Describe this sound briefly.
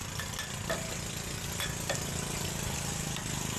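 Water poured from a plastic dipper into the open screw chamber of a stainless-steel coconut milk press, splashing over the screw and housing. Clusters of sharp clicks and scrapes come from the dipper and hands against the metal as the press is rinsed out.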